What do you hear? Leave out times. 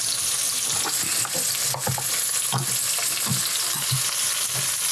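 Mirepoix and charred squash sizzling steadily in a pot as the vegetables sweat, with scattered clicks and taps of metal tongs.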